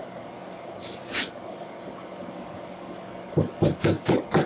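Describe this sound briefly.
Compressed air from a hand-held blow nozzle hissing in bursts while it is worked between a plaster casting and its mold to break them apart, over a steady motor hum.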